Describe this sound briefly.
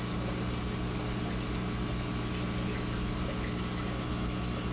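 Aquarium submersible filter pump running: a steady electric hum with the rush of moving water.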